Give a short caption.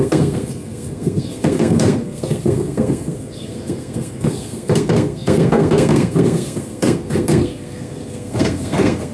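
Metal baking tray knocking and rattling against a stone countertop as pizza dough is pressed and stretched into it by hand. The knocks come irregularly, with two busy stretches of rapid clattering.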